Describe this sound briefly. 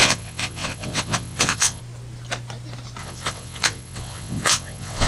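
Plastic DVD and Blu-ray cases clicking and clattering as they are handled, with several sharp clacks and a few softer taps, over a steady low hum.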